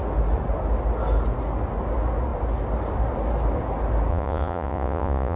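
A golden retriever rolling and wriggling on its back on rough paving tiles, with a few soft scuffs, over a steady low rumble, while small birds chirp faintly several times.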